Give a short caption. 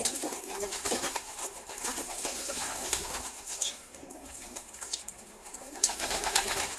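A flock of racing pigeons cooing while they bathe in a shallow tub of water, with repeated bursts of splashing and wing flutters.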